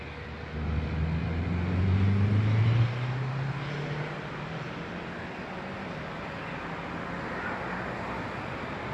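An engine rising in pitch for about two seconds, then dropping back and running on steadily over a steady background rush.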